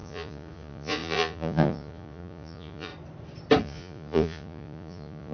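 A few scattered knocks and clunks as a painted wooden cutout is handled and set down on a plastic folding table. The loudest knock comes a little past three seconds in.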